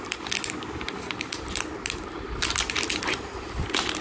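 Clear plastic wrapper of a stationery kit crinkling as it is handled, in scattered clusters of sharp crackles.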